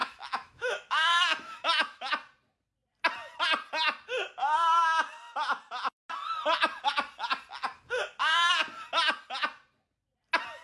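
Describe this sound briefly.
Men laughing hard in rapid, loud ha-ha bursts, clip after clip, with short dead-silent breaks where one clip cuts to the next.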